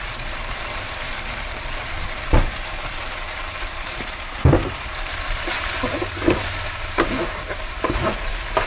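Spaghetti sizzling in butter in a frying pan, with sharp knocks of two wooden spatulas against the pan as the noodles are tossed. The knocks are sparse at first, then come every half second or so in the second half.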